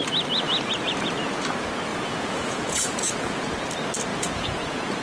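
A small bird singing a short run of quick, wavering whistled notes in the first second and a half over quiet open-air background, followed by a few faint high ticks.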